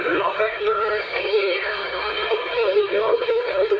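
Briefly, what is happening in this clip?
A distant station's voice received on an 11-metre band radio at 27.560 MHz, coming through the rig's speaker thin and narrow.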